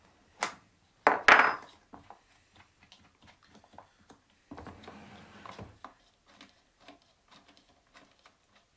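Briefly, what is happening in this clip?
Scattered clicks and clinks of a small metal wrench against the plastic housing of a Makita DUC306 cordless chainsaw as its side cover nut is undone by hand.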